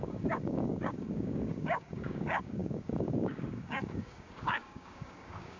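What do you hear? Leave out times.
Dogs at play, giving about nine short, high yaps at irregular intervals, over a low wind rumble on the microphone.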